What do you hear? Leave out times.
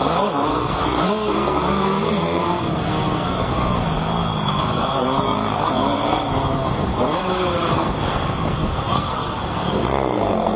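KTM 125 SX two-stroke single-cylinder engine revving up and dropping back again and again as the rider accelerates and shifts gears. It is heard from on the bike.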